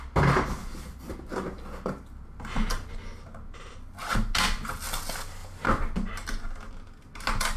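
Trading cards, plastic card holders and cardboard card boxes being handled: about five scattered knocks and clicks, with light rustling between.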